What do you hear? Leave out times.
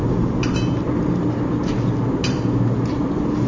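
Dishes and cutlery clinking now and then as a meal is eaten, a few short sharp clicks over a steady low background hum.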